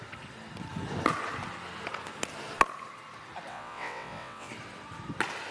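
Pickleball rally: paddles hitting a plastic pickleball, several sharp pops a second or so apart, the loudest about two and a half seconds in, each ringing briefly in the indoor hall.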